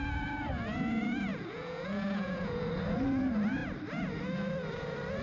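FPV quadcopter's brushless motors whining, the pitch surging up and falling back every second or so as the throttle is worked.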